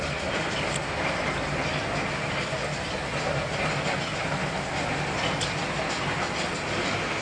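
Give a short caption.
Machinery in a copra oil mill running: a loud, steady mechanical din with a low hum underneath.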